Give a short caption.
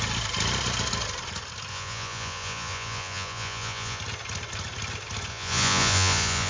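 1959 BSA A10 Golden Flash's 646cc parallel-twin engine idling.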